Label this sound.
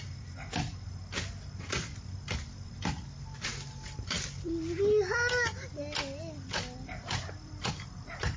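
knocking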